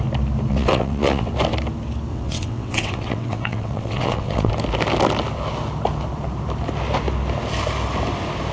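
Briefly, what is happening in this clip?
A paper bag of granular lawn fertilizer being handled and opened, with scattered sharp clicks and crackles.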